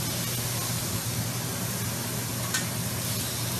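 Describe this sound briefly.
Shrimp and sliced beef sizzling steadily on a Mongolian-barbecue flat-top griddle, with a couple of short clinks of metal spatulas against the griddle. A steady low hum runs underneath.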